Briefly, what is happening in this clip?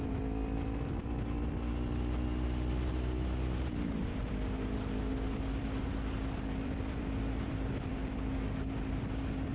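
Kawasaki Ninja 250 FI parallel-twin engine accelerating.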